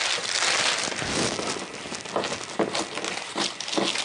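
Clear plastic bag crinkling and rustling as a stack of towels is slid into it and pressed flat, with a few short, sharp crackles in the second half.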